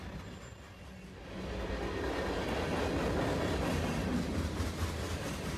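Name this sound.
freight train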